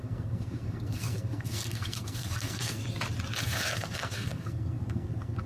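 Paper napkin rustling and crinkling as it is pressed against the mouth, in a run of short bursts loudest about three and a half seconds in, over a faint steady low hum.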